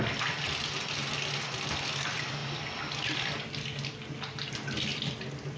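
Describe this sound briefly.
Kitchen tap running into a stainless steel sink while dishes are rinsed under it, with clinks of dishes against the sink.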